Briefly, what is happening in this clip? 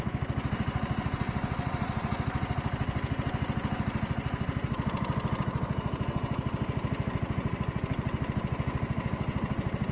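Small boat motor running steadily at constant speed, heard from aboard a narrow wooden boat moving along a river.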